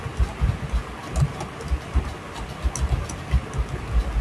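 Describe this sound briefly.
Typing on a computer keyboard.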